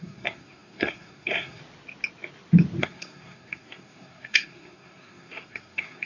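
A child chewing food close to the microphone: soft wet mouth clicks and smacks at irregular intervals, with one louder chew about two and a half seconds in.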